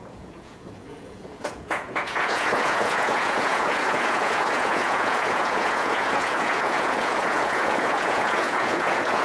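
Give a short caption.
Audience applauding.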